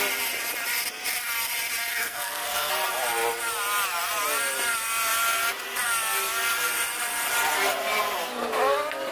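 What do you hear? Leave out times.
Bench grinder running while a planer blade held in a wooden jig is pressed against its wheel: a whine that wavers up and down in pitch over a grinding hiss.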